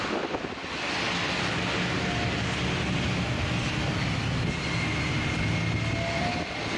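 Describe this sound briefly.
A CASA C-295's twin Pratt & Whitney PW127G turboprop engines running steadily at taxi power as the aircraft taxis, with a faint high whine over the broad propeller and engine noise.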